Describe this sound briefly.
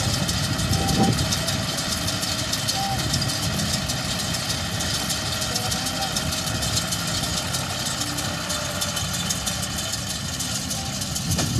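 Tractor engine running steadily as it pulls a working round baler through the field.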